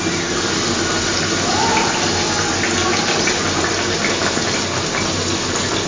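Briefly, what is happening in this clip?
Bhatura deep-frying in hot oil in a steel pan: a steady sizzle.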